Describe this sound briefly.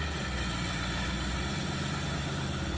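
PCM 5.8-liter marine V8 engine running just after an oil change, with hard knocking until the engine surrounds itself with fresh oil.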